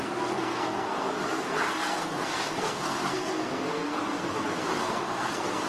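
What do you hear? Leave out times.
A pack of 360 sprint cars racing, their methanol-fuelled V8 engines running together. Each engine note rises and falls as cars accelerate and lift through the turns.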